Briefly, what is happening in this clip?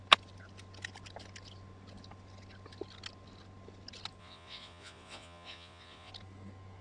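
Light clicks and rustles of cardboard model pieces being handled and slotted together on a table.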